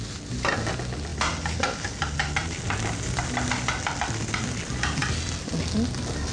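A spoon or spatula stirring and scraping onions and garlic sizzling in a frying pan, with a run of sharp irregular scrapes and knocks against the pan over a steady hiss of frying.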